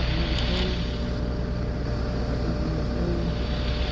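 Heavy equipment engine running steadily with a low rumble, with two faint clicks about half a second in.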